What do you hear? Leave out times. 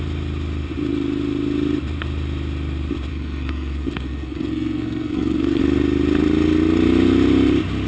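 Ducati Monster 795's air-cooled L-twin engine on the move: the revs climb and fall back in steps as it pulls through the gears.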